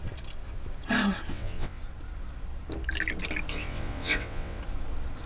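Liquid dripping and trickling as rice wine is poured from a glass bottle into a cup, over a low steady rumble.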